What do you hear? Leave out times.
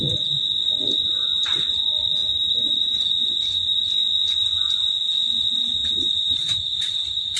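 A night insect's steady, high-pitched trill running without a break.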